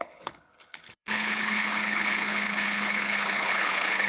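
After a few faint clicks, an electric hand mixer switches on suddenly about a second in and runs at a steady speed, beating cake batter just after the flour and baking powder have gone in.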